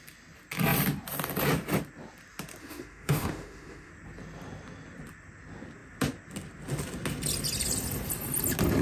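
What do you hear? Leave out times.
Packing foam and cardboard being handled while a statue piece is unpacked from its box: foam popping and creaking, with a few sharp snaps and scratchy rustling in several stretches.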